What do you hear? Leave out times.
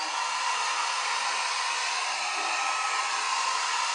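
Small handheld hair dryer switched on and blowing steadily.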